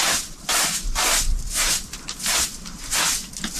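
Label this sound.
broom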